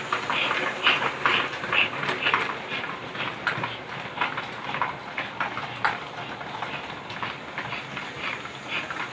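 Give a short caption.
American Flyer S-gauge model freight train running on its track.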